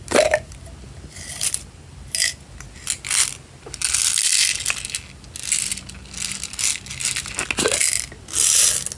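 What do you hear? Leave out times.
Irregular crinkling and crackling from a clear plastic tumbler filled with crinkly clear slime as it is turned and tipped in the hands, in uneven bursts.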